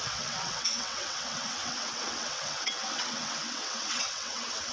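A metal spoon clinking and scraping against a ceramic bowl while eating, with a few sharp clinks over steady background hiss.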